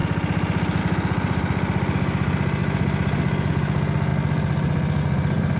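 Boat's outboard motor running at a steady speed, a fast, even pulsing with no change in pitch.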